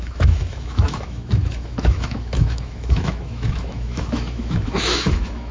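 Footsteps going up carpeted stairs, about two steps a second, with one heavier footfall about half a second in. A short rustle near the end.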